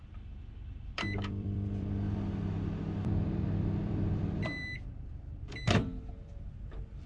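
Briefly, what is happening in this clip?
Twinbird microwave oven reheating food.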